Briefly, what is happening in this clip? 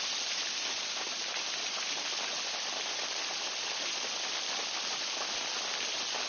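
Steady rain falling on a surface: a dense, even hiss with most of its weight high up and hardly any low rumble.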